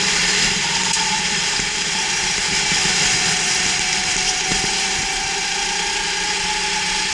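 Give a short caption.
Racing kart engine heard from the onboard camera while lapping: its note sinks and climbs several times as the kart brakes for corners and accelerates out, over a steady rush of wind and vibration. A few sharp clicks or knocks stand out along the way.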